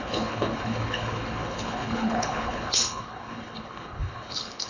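Small scattered clicks and ticks of children eating fried chicken by hand, picking at the crispy coating, with one sharp click about three seconds in and a few short rustling hisses near the end.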